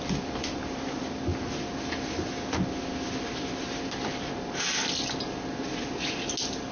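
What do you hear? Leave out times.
Small knocks and handling sounds at a bathroom sink.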